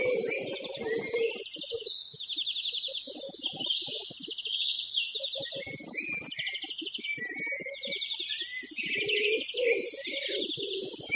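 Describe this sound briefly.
Small birds chirping and twittering in quick repeated phrases, with a lower call coming and going underneath.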